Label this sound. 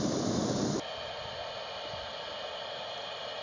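propane burner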